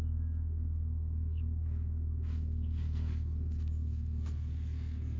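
Acura TL V6 idling steadily through Borla S-Type mufflers and dual tips: an even, low exhaust hum.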